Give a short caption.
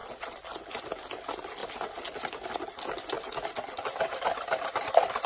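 Wire balloon whisk beating a wet flour batter in a glass bowl: fast, continuous strokes with wires clicking against the glass and the batter sloshing.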